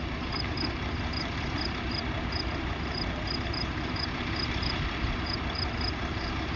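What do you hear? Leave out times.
Workover rig machinery, its engine running steadily, with a faint regular high-pitched ticking throughout.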